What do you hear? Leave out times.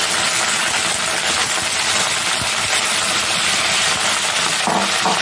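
Sliced okra frying in hot oil with spluttered mustard seeds in an aluminium kadhai: a loud, steady sizzle full of fine crackling.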